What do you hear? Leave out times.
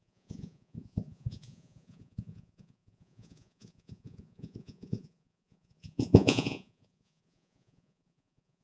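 Small screwdriver clicking and scraping in the mounting screws of a brushless drone motor on a carbon-fibre arm, with small taps as the parts are handled.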